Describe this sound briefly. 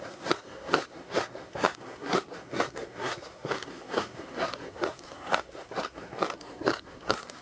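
A person biting into and chewing a mouthful of matcha-powdered ice.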